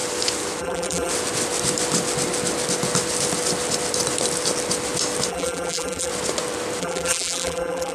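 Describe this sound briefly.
Aluminium plates and small steel screws of a handmade metal rubber band gun clicking and clinking as they are handled and fitted together, in scattered taps with a few quick clusters. A faint steady hum runs underneath.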